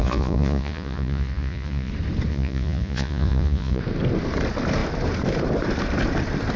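Wind rumbling on a GoPro action camera's microphone, with a dirt bike's engine running underneath. There is a single sharp click about three seconds in.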